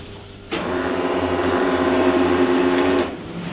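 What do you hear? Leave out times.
HO-scale model trains running on the layout.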